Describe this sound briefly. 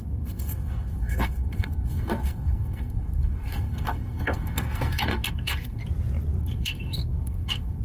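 Scattered clicks and light metal knocks as a new replacement starter motor is worked by hand into its mounting opening, over a steady low rumble.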